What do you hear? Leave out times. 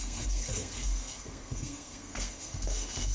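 A long, thin wooden rolling pin (oklava) rolling and rubbing over floured dough on a silicone mat.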